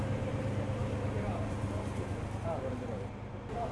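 A Caterpillar excavator's diesel engine runs steadily as a low, even hum that fades about halfway through, after which people are heard talking.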